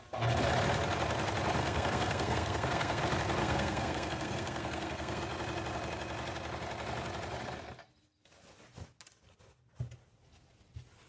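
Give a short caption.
Elgin Prátika electric sewing machine stitching through fabric in three runs.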